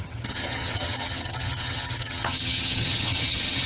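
A steady hiss over a low hum from the homemade test-tube cathode ray tube rig running on high voltage. It starts suddenly about half a second in. A sharp click comes about two and a half seconds in, after which a quieter hiss continues.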